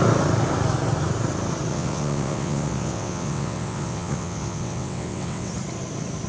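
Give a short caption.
Motor vehicles passing on a nearby road, one after another.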